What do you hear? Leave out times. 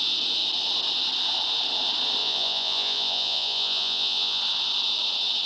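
Resonant cicadas (Tibicen resonans) calling from pine trees: one loud, continuous high-pitched drone that holds steady without a break.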